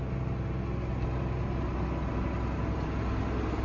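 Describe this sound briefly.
Combine harvester and tractor running side by side in a soybean field while the combine unloads into a grain cart.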